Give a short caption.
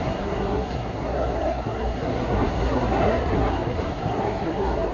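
Seoul Line 2 electric train (2000-series EMU) running, heard from inside the passenger car: a steady rumble of wheels on rail with a faint steady tone over it.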